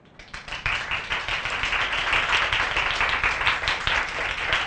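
A small audience applauding, starting about half a second in and quickly building to steady, dense clapping.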